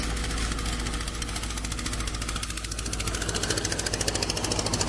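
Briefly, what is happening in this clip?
Engine of heavy machinery running steadily with a fast, even beat.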